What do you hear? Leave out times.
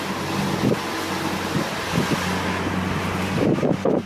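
Inside a moving taxi: a steady engine hum and road noise.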